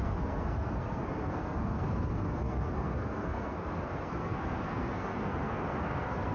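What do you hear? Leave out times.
Stormy sea surf: waves breaking and washing up a sandy beach in a steady rush, with strong wind buffeting the microphone as a low rumble.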